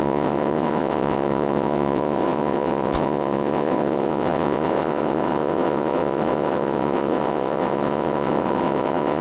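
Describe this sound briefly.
Propane forge burner running with a loud, steady rush and a thin steady whine.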